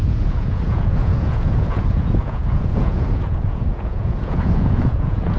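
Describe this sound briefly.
Heavy wind noise buffeting the microphone of a camera mounted on a horse out riding: a loud, steady rumbling rush.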